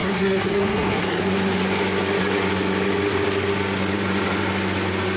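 Boat engine running at a steady pitch, under a constant hiss of wind, rain and water.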